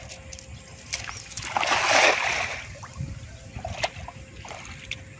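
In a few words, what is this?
water splash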